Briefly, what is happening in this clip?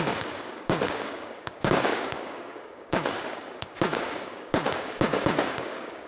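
Evolution Fireworks Tempest, a 30 mm, 80-shot compound fireworks cake, firing.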